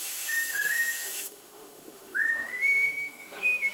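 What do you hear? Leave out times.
A person whistling a tune, a string of held notes stepping up and down in pitch.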